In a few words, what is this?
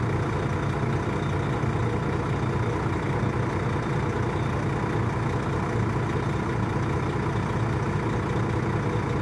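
bus engine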